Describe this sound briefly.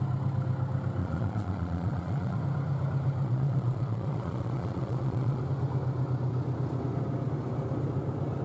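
Diesel-electric locomotive hauling a passenger train past.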